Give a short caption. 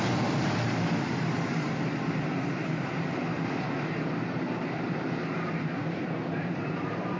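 A field of DIRT Big Block Modified race cars with big-block V8 engines racing at speed, a dense, unbroken wall of engine noise.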